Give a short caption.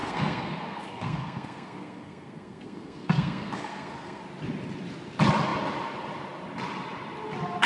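Four-wall handball rally: the small rubber ball struck by gloved hands and smacking off the walls and floor in an irregular series of sharp hits, each one echoing around the enclosed court.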